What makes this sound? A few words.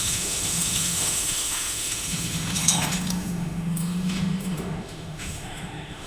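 water pouring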